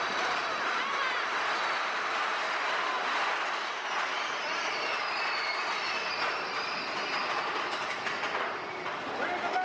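Big Thunder Mountain Railroad mine-train roller coaster running along its track, a steady loud rattle and clatter of the cars and wheels.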